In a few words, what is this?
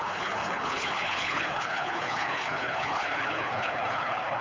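aircraft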